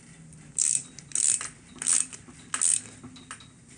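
Ratcheting torque wrench tightening a stem faceplate bolt toward 5 Nm: four short bursts of ratchet clicks, roughly two-thirds of a second apart, as the handle is swung back and forth.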